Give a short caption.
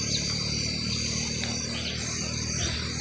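Insects calling in the grass.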